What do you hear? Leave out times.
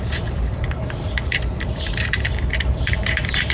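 Small plastic clicks and taps from a Zhu Zhu Pet toy's hard plastic body being handled and pressed together with its plush head, with brief rustles of the fur.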